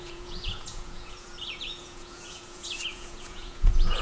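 Small birds chirping in short, quick, downward-sliding calls, repeated every second or so. Low thumps come and go beneath them, the strongest about three and a half seconds in.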